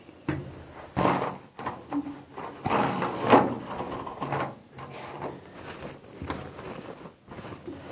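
Handling noises of small plastic lidded pots and a plastic bag: irregular clicks, knocks and rustles, loudest a little under three and a half seconds in.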